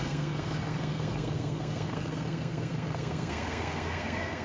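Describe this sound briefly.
Assault Amphibious Vehicle diesel engines running under load, their low note stepping up and down in pitch with a thin whine climbing above it. The sound changes abruptly a few times.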